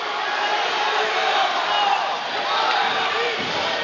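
Arena crowd noise: a steady hubbub with scattered shouted voices from around the cage.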